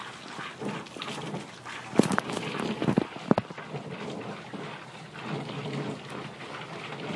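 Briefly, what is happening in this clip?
Water from a garden hose running and splashing as it pours onto clothing and down onto the ground and a plastic kiddie pool.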